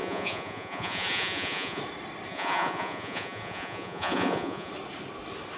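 Metal kitchen tongs clacking and scraping against a stovetop griddle as a filled tortilla is folded, with a few short knocks and a brief hiss about a second in.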